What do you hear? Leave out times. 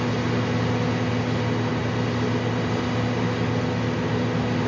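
John Deere 9870STS combine's diesel engine being started.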